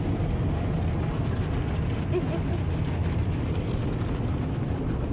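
Automatic car wash working over the truck, heard from inside the cabin as a steady, loud rush.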